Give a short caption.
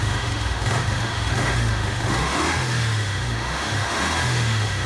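Freshly rebuilt BSA single-cylinder motorcycle engine running at a fast idle and being revved, with repeated throttle blips over its steady low exhaust note.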